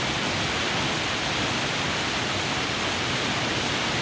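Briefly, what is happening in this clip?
River water pouring over a weir in full flood: a dense, steady rushing roar with no breaks.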